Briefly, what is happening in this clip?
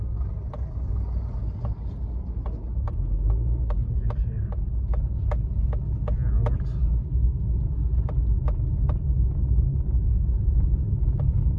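Low, steady rumble inside a car cabin as the car drives over a rough unpaved dirt track, with frequent sharp clicks and knocks from the car jolting over the ruts.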